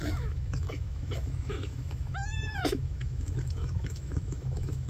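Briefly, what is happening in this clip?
Newborn Maine Coon kittens mewing: several short, thin cries that rise and fall in pitch, scattered through, over a steady low purr.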